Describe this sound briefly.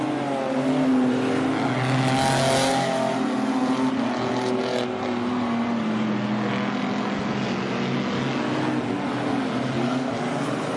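A pack of speedway stock cars racing on a dirt oval, several engines running hard at once, their pitches overlapping and rising and falling as the cars power down the straights and lift off into the turns.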